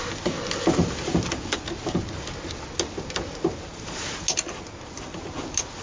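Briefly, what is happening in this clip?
Irregular light metal clicks, taps and knocks from handling a Jacobs drill chuck on a lathe tailstock centre and tightening it with a chuck key.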